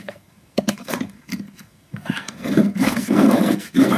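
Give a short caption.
Hand-cranked pencil sharpener sharpening a coloured pencil: a few clicks as the pencil is clamped in.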